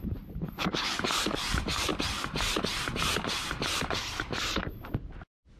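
Manual air pump inflating the second chamber of an inflatable kayak: rhythmic pumping strokes, each a rush of air, about three a second, stopping about five seconds in.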